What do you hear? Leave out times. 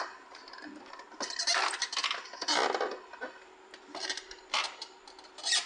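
Irregular plastic knocks and clicks of an Epson L3115 printer's housing and scanner unit being handled and fitted back into place.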